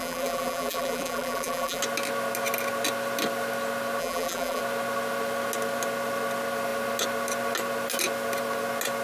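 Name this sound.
kitchen tongs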